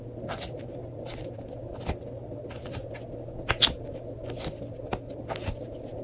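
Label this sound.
slime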